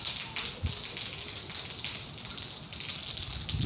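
Cyclone rain and wind: a steady hiss with scattered crackling of drops on the roofs.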